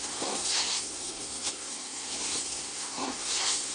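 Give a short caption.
Steady spray hissing as a dirty furnace squirrel-cage blower wheel is sprayed clean between its blades.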